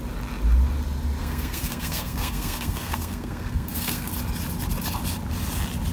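Plastic spoon scraping and crunching through a pan of baked cornstarch chunks, a run of faint crackly crunches starting about a second in. A low bump about half a second in, over a steady low hum.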